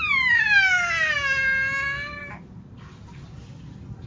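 A cat's single long meow, lasting about two and a half seconds, starting high and sliding steadily down in pitch.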